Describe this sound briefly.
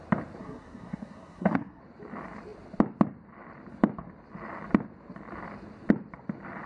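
Fireworks display about a mile away: aerial shells bursting in a rapid, continuous barrage of bangs and crackles over a rolling rumble.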